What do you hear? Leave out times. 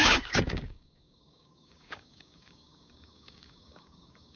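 FPV quadcopter's motors whine with a wavering pitch.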